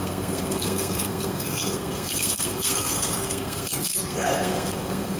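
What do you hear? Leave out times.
Scattered light metallic clicks and clinks of a feeler gauge and hand tools against an AC compressor's clutch plate and pulley, as the clutch air gap is checked around the hub. The clicks come in two short groups, over a faint steady hum.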